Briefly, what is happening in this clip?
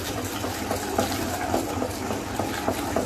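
Electric meat grinder running: a steady motor hum with rapid crackling and squelching as a soft, sticky mix is forced through the plate and extruded.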